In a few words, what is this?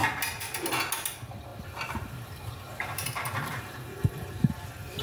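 toilet cistern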